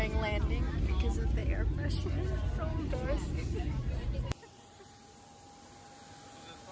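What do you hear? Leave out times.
Jet airliner cabin noise during landing.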